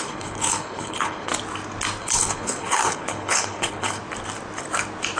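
Close-miked crunching and chewing of crispy glutinous-rice sweet-and-sour pork (chapssal tangsuyuk): about a dozen sharp, irregular crunches, roughly two a second.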